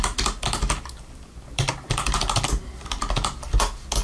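Typing on a computer keyboard: quick, irregular runs of keystrokes with a short pause about a second in.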